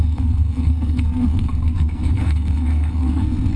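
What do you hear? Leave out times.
Race car engine heard from inside the cabin, idling at a standstill.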